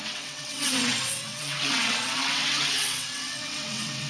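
Align T-Rex 250 electric RC helicopter in flight: the steady whine of its motor and spinning rotors, its pitch dipping and recovering a few times as it manoeuvres.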